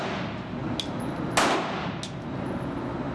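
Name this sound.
gunshot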